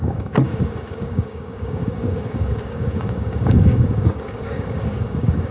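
Honeybees buzzing steadily over an open hive crowded with bees, with a single sharp knock about half a second in.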